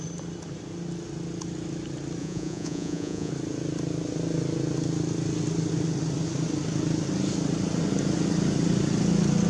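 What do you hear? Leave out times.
A motor vehicle passing.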